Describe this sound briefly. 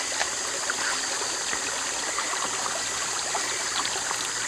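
Shallow rocky stream running steadily.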